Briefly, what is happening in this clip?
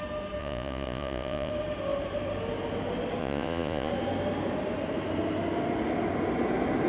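Madrid Metro electric train pulling out of the station. Its traction motors whine with several tones rising in pitch as it gathers speed.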